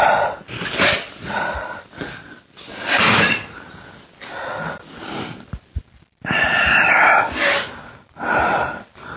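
A person breathing heavily and quickly close to the microphone, a puff roughly every second, the loudest a little over two and a half seconds in.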